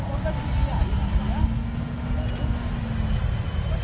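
Farm tractor engine running steadily under load as it pulls a disc harrow through maize stubble, a low drone with a steady tone that fades out about three seconds in.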